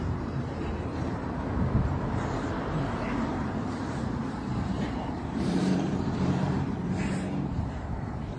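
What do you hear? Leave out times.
Steady low rumble of outdoor street noise with people's voices, picked up on a handheld phone.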